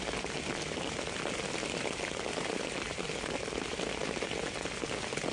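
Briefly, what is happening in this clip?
Steady rain falling on a surface, a continuous hiss full of individual drop impacts.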